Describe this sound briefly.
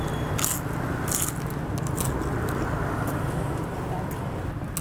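Crisp fried cracker crunching as it is bitten and chewed.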